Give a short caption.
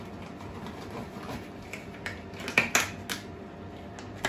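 Rubber household gloves being pulled onto the hands.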